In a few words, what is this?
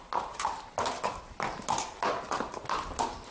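horse hooves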